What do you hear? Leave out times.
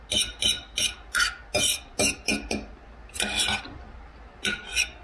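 Knife and fork clinking and scraping on a plate while cutting a minced-beef patty.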